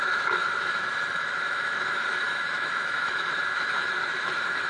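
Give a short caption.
Yamaha V Star 650 V-twin cruiser motorcycle running under way, its engine and road noise heard muffled through a helmet-mounted action camera.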